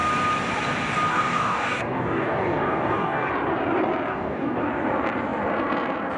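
A backing alarm beeps twice, about one beep a second, over a steady engine din. Then the sound changes abruptly to steady aircraft engine noise with no beeps.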